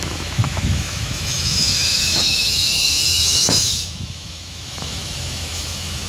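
Steady hissing noise that grows louder about one and a half seconds in and drops off suddenly about four seconds in, with a couple of soft knocks.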